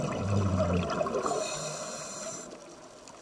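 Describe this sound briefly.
Scuba regulator breathing: about five breaths, each a bubbling, gurgling exhalation paired with a short hiss from the regulator, with quiet stretches of underwater hiss between them.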